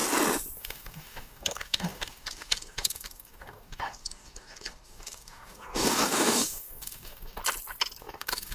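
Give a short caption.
Close-miked slurping of thick wheat noodles in mushroom-and-pork sauce: several long, loud slurps spread through, with quieter wet chewing and small clicks between them.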